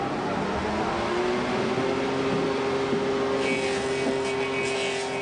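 Wooden-clog copying lathe running with a steady motor hum that rises slightly as it comes up to speed. About three and a half seconds in, its cutters start biting into the wood, adding an uneven ticking and hissing.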